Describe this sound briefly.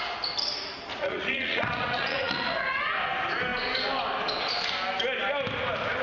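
A basketball bouncing on a hardwood gym floor during play, amid many overlapping voices talking and calling out in a large gym hall.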